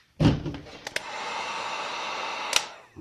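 Wagner heat gun blowing for about two seconds, a steady airy hiss with a faint whine. There is a thump about half a second in and a louder thump near the end, from handling the tool and trim piece.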